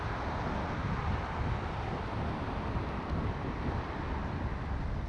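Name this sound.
wind noise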